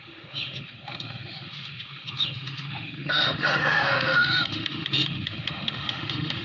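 A rooster crows once, about three seconds in. Under it, quick rhythmic scraping strokes, about four or five a second, come from a rasp roughening a motorcycle inner tube around the puncture to prepare it for a patch, over a steady low hum.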